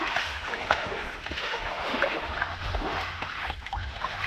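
Footsteps wading and splashing through shallow swamp water, an uneven run of sloshes and small splashes, with low rumbling from a moving, hand-held microphone.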